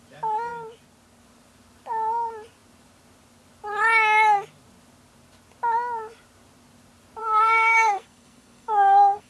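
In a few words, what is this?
cat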